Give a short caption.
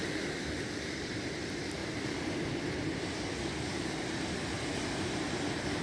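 Rough Black Sea surf breaking and washing onto a sand-and-pebble beach, with wind buffeting the microphone: a steady rushing noise that swells and eases.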